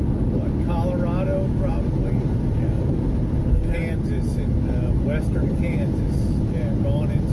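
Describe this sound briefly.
Steady road and engine noise of a car cruising at highway speed, heard from inside the cabin.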